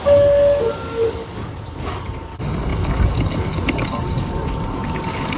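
R62A subway car's two-tone door chime, a higher tone then a lower one, over heavy rain falling on the platform outside the open doors. After a cut, a low rumble with a faint steady hum and the hiss of rain continue.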